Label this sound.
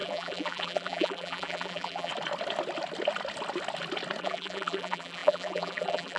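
running water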